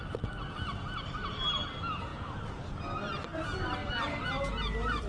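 Gulls calling: two runs of short, quick, repeated calls with a brief pause between, over a low background rumble.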